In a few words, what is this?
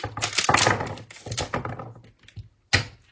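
plastic wrapping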